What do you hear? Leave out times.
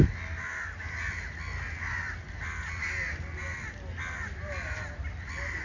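Many crows cawing over and over, call after call, over a steady low rumble.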